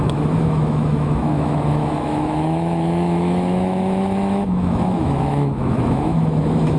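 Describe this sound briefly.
The 2014 Volkswagen Golf GTI Mk7's 2.0-litre turbocharged four-cylinder engine and exhaust.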